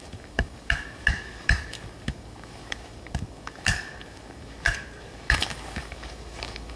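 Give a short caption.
A wooden baton knocking on the spine of a bushcraft knife to split a piece of wood.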